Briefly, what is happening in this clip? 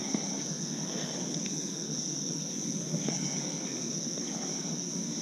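A steady chorus of crickets or similar insects, a constant high-pitched trill, over a low, even rushing noise.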